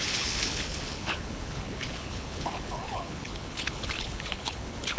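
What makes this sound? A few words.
digging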